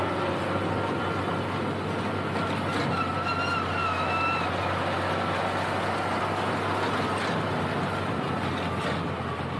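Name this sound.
tractor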